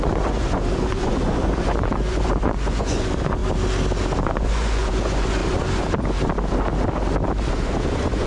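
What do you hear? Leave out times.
Wind buffeting the microphone over the rush and splash of water along the hull of a dive boat under way, loud and steady, with a faint hum coming and going underneath.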